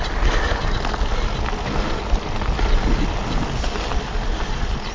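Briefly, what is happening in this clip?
Bicycle rolling along a gravel track: tyres crunching over loose stones and the bike rattling, with a steady low rumble of wind on the microphone.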